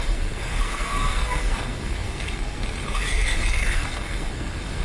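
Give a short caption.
Water lapping and sloshing against a plastic kayak hull over a steady low rumble, with several short scraping, splashy bursts.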